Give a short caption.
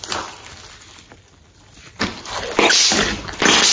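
Hands squeezing, stretching and poking a thick slime mixed with small foam beads, making wet clicking and crackling.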